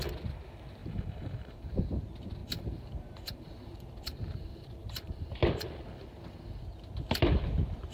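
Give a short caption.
Wind buffeting the microphone.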